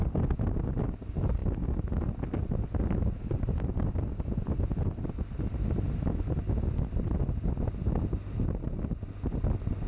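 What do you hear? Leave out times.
Wind buffeting the helmet-mounted camera's microphone while riding a BMW R1200GS, with the bike's two-cylinder boxer engine running underneath.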